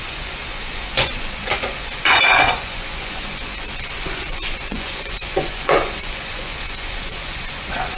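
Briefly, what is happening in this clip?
Butter melting and sizzling in a wide enamelled pan of softened carrot and leek over medium heat, with a steady low sizzle. A few short scrapes and knocks of a spoon and wooden spoon against the pan.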